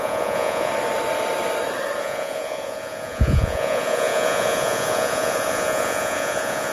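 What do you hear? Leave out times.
Hair dryer blowing steadily, pushing fluid acrylic paint across a canvas.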